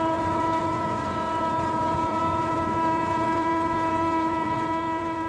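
A train's horn sounding one long, steady blast of about six seconds, starting abruptly.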